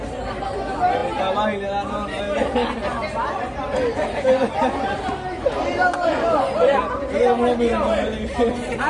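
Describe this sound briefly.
Chatter of several people talking at once around a boxing ring, with no single voice standing out.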